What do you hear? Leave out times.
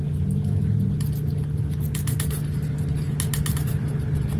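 Metal palette knife scraping and tapping through thick paint on a hard surface as two colours are mixed and spread, a quick run of small clicks and scrapes. A steady low hum underneath.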